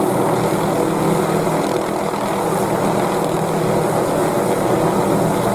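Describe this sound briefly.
Hughes 500E (MD369E) helicopter hovering close by: the steady, loud running of its turbine engine and main and tail rotors, holding an even pitch throughout.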